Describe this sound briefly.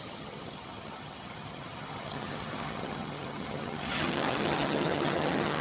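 Ocean surf washing onto a sandy beach.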